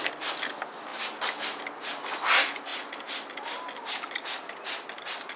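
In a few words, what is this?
towel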